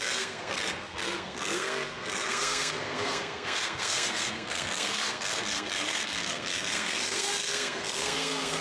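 Monster truck engine revving hard, its pitch climbing and dropping again and again as the throttle is blipped.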